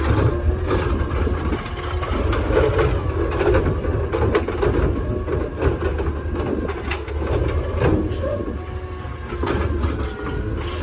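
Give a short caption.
Natural-gas-powered Autocar garbage truck with a McNeilus ZR automated side-loader running while it works the curb: the hydraulic arm lifts and dumps trash carts, and air brakes hiss as it creeps between stops.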